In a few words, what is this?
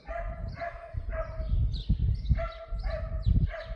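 dog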